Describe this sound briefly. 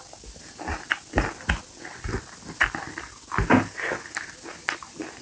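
A person chewing and biting food close to the microphone, with irregular short crunches and mouth clicks.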